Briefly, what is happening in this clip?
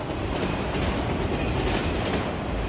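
Freight train of autorack cars rolling past close by: a steady, loud rumble of steel wheels on the rails, with repeated clacking as the wheels pass over rail joints.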